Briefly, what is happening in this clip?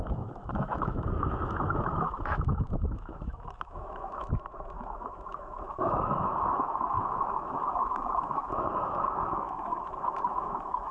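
Muffled underwater sound picked up by a camera in a waterproof housing: water rushing and rumbling around it as the swimmer moves.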